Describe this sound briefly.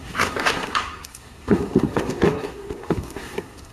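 Hands handling and fitting the plastic body parts of a scooter: scattered clicks, knocks and rubbing of plastic.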